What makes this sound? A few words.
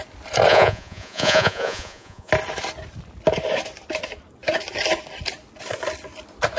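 brush rustling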